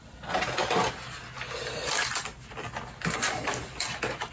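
Light, irregular clicks and rustles of a plastic action figure and its small plastic accessories being handled.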